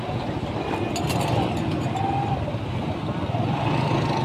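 Motorcycle running steadily while riding along a busy street, its engine rumble mixed with wind and the noise of other motorbikes close by.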